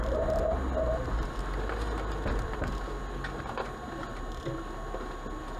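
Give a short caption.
Lada 4x4 (Niva) running in low steady rumble as it drives over rough ground, heard from inside the cabin, with several sharp clunks: the AVT self-locking (limited-slip) differentials engaging.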